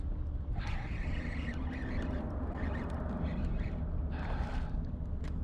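Wind buffeting the action-camera microphone as a steady low rumble, with a few short stretches of hissing noise layered over it.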